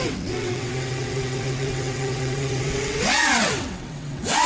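A 5-inch FPV racing quadcopter's brushless motors and tri-blade propellers, on 3D-printed folding hubs, heard from a camera mounted on the drone. They hum at a steady pitch for about three seconds, then twice rise sharply and fall back as the throttle is punched.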